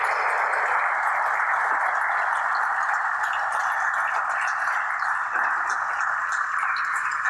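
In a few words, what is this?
applause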